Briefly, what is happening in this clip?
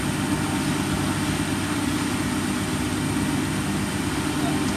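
Steady low mechanical hum with a faint, constant high-pitched whine above it, unchanging throughout, with no distinct knocks or clicks.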